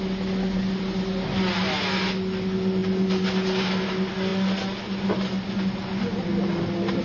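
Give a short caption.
Concrete being poured and compacted into a rebar cage: a steady machine drone from the internal poker vibrator and pour machinery.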